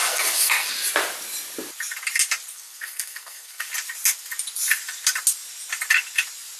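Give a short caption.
Wooden top bars of a Warre beehive box clacking lightly as they are set into the slots along the top of the box: faint, scattered, irregular knocks and clicks of wood on wood.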